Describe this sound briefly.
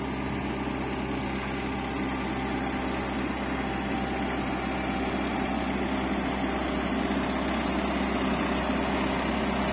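Engine of a Hanta F1740C mini asphalt paver running steadily at work.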